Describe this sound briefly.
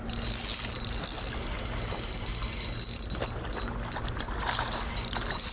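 Shimano Exsence 3000 spinning reel being cranked steadily, its gears whirring and ticking, while a hooked fish is reeled in under load.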